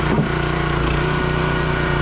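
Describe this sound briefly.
Engine of a Crimson hydraulic log splitter running steadily, with a few sharp knocks as wood is split on the beam.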